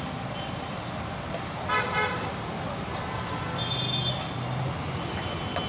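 Street traffic rumbling steadily, with a vehicle horn giving two short toots about one and a half seconds in. A single sharp click near the end.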